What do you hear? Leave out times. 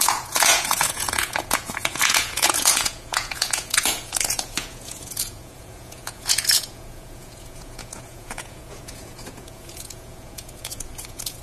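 Kinder Joy egg packaging handled and opened: a sharp click.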